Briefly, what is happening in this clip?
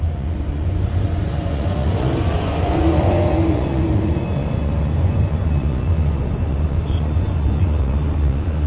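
A low engine rumble that grows steadily louder as it approaches.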